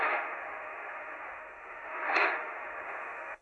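Shortwave static hissing from a Tecsun PL-398BT portable receiver's speaker as it browses the band. A couple of crackles come near the start and the hiss swells twice before cutting off abruptly about three and a half seconds in.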